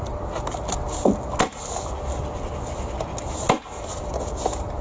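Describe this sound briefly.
Hand staple gun firing staples through a damp course plastic liner into a wooden planter box.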